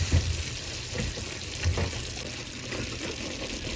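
Sugar syrup bubbling in a pan with fried besan pearls (mihidana) boiling in it so they soak up the syrup, with a couple of soft knocks from a silicone spoon stirring.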